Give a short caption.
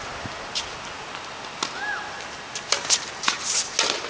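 Tennis rally on an outdoor hard court: light footsteps and shoe scuffs.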